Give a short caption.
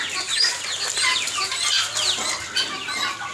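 A flock of young Light Brahma chickens peeping, with many short, high, falling chirps overlapping one another.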